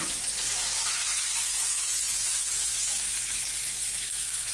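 Sole fillets sizzling steadily in butter in a frying pan, just turned onto their second side. A few faint clicks come from a spatula against the pan.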